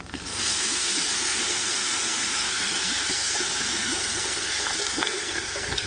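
Water poured from a bottle into a hot pot of fried spices, garlic and ginger, flashing to steam with a loud hiss that starts suddenly about half a second in and eases slightly toward the end, with bubbling underneath.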